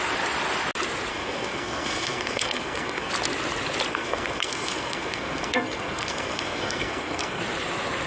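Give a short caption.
Steady rushing of a flowing stream.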